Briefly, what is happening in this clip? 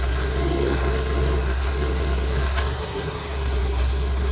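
Kobelco hydraulic excavator's diesel engine running under load while it digs and loads soil, its low rumble swelling and easing several times.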